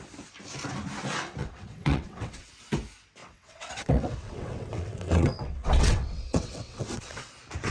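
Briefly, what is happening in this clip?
Pieces of bread dough thudding down onto a wooden board and being pressed and rubbed by hand, in irregular knocks.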